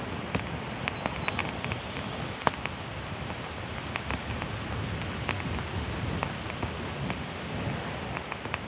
bonfire-sea-birds, White Sea, Russia - bonfire-sea-birds
bonfire-sea-birds.
Треск костра, шум морских волн, пение птиц в лесу.